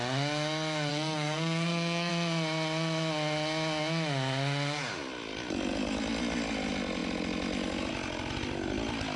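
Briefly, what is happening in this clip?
Two-stroke chainsaw running at high revs and cutting a felling notch into a large oak trunk near the base. Its pitch sags and recovers again and again as the bar loads up in the wood.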